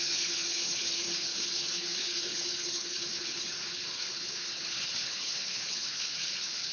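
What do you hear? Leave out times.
N-scale model freight train running: a steady hiss of many small wheels rolling on the rails, with a faint even whine from the diesel locomotives' motors.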